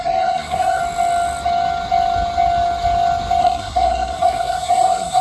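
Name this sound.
level crossing bell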